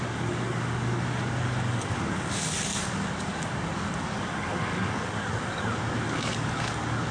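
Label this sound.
traffic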